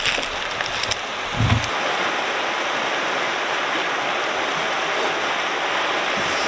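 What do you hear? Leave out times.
Steady rush of river water flowing over rapids.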